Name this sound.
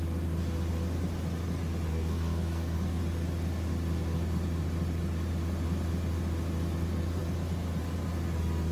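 excavator engine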